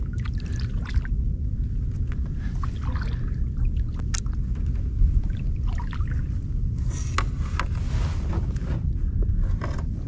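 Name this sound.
paddle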